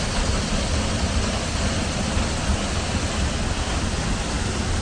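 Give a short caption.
Small jungle waterfall pouring down a rock face into a pool.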